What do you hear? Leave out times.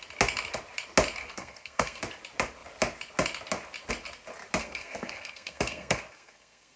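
Boxing gloves punching a floor-to-ceiling ball.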